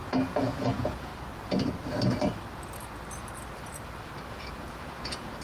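Metal clinks and knocks from handling the parts of a Gorilla Carts dump cart during assembly, in two short clusters about a half and two seconds in.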